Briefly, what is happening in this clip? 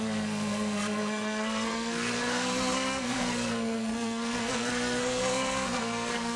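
Osella CN2 group CN 2-litre sports prototype engine, recorded onboard, running at high revs up a hillclimb. The pitch climbs and drops again and again, with sudden steps at the gear changes and a deeper dip as it slows for a bend about half-way through.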